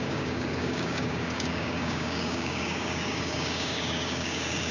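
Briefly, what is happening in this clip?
John Deere self-propelled swather running steadily while cutting milo, heard from inside the cab: a steady engine drone.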